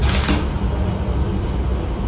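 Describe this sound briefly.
Steady low hum of room background noise.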